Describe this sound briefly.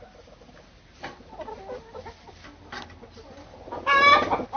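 Domestic hens clucking: a quick run of short clucks.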